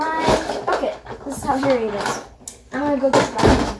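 Girls talking, with a knock about half a second in and a louder clatter near the end as toys and plastic buckets are handled.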